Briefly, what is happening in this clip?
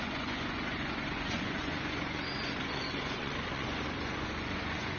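Isuzu NMR71 light truck's diesel engine running as the truck drives slowly.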